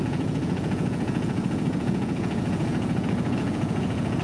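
Diesel engine of a miniature-gauge locomotive running steadily with a fast low throb as the passenger train moves slowly along the track.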